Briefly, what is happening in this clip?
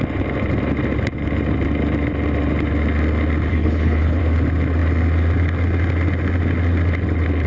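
Classic scooter engine running steadily while riding along a gravel road.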